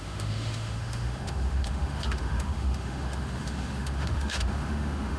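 Subaru EJ25 flat-four engine driving under light load around 2000 rpm, heard from inside the cabin as a steady low drone, with a few sharp clicks about one and a half and four seconds in. This is the range where the owner hears piston slap from a nearly new factory short block, which he suspects is the #3 piston.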